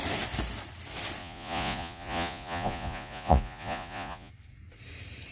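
Plastic bag crinkling and rustling as it is handled, in uneven spurts, with one sharp click a little over three seconds in. It dies away about four seconds in.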